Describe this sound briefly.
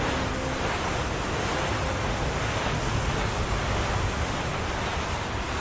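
Steady, loud rush of wind and breaking sea as a racing monohull yacht's hull drives through rough waves at speed, throwing spray.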